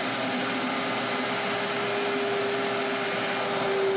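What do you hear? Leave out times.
Shop vac running steadily with a high motor whine and rush of air, sucking leftover water out of the bottom of a drained toilet tank.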